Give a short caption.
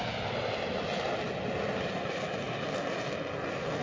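F-22 Raptor's twin turbofan jet engines running loud and continuous through flight manoeuvres.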